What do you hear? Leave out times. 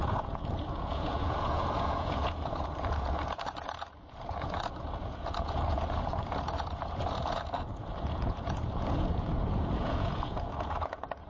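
Mountain bike ridden fast down a dirt forest trail, heard through a bike-mounted action camera: constant wind rumble on the microphone over tyre noise and rattle from the bike, with a few brief lulls.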